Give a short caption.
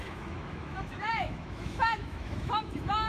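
A woman preaching in the street, her voice rising and falling in emphatic phrases over the steady low rumble of passing city traffic.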